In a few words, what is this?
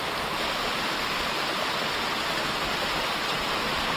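ambient noise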